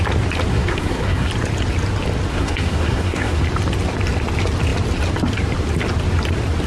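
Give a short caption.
Several cats eating moistened wet cat food from paper plates: faint, scattered wet chewing and licking clicks throughout, over a low steady hum.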